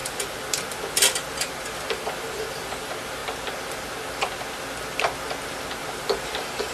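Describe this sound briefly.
Scattered, irregular light clicks and ticks from restringing an acoustic guitar: a steel string being fitted at the tuner post and a plastic string winder working the tuning key.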